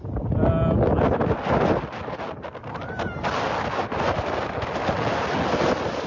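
Wind buffeting a phone's microphone in heavy gusts, a loud rushing and rumbling that is strongest through the second half and drops away near the end.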